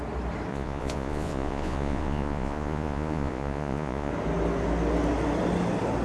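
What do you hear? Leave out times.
Steady low rumble of road traffic or a vehicle engine that slowly grows louder.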